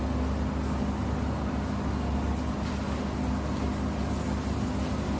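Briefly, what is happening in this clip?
Tracked excavator's diesel engine running steadily while its boom and grapple head work in a tree canopy.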